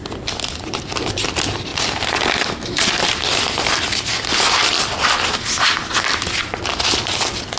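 Clear plastic binder envelope and a stack of Canadian polymer banknotes crinkling and rustling as the bills are slid into the envelope, in uneven spurts with small sharp clicks.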